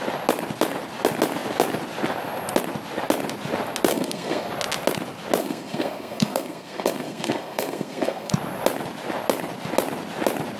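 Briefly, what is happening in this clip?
Consumer firework cake (battery) firing a long, rapid sequence of shots.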